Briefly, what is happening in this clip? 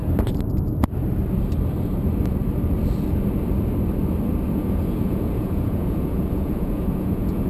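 Steady road and engine noise heard from inside the cabin of a vehicle cruising on a highway.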